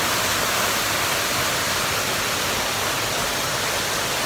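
Small waterfall and stream rapids pouring into a rock pool: a steady rushing of water.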